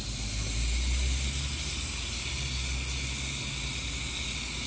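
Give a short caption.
Slices of Armour Treet luncheon meat sizzling as they fry in a nonstick pan, with a low rumble underneath.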